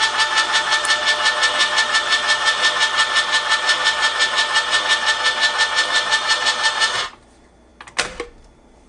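Hamilton Beach Smooth Touch electric can opener's motor running as it turns and cuts a can, a steady whine with an even pulsing. It stops abruptly about seven seconds in, and a single click follows about a second later.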